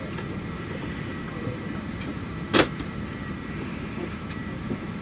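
Steady cabin noise aboard an Airbus A380 airliner, with one sharp knock about three seconds in.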